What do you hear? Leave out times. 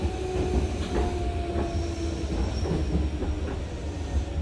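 Hanshin 5001-series resistance-control commuter train heard from inside the car as it slows into a station. Under a steady low rumble, its running whine slides gradually down in pitch, and the wheels click over rail joints.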